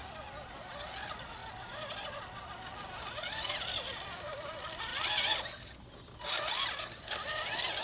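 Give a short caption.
Small electric motors and gearboxes of scale RC crawler trucks whining as they crawl over dirt, the pitch rising and falling with the throttle.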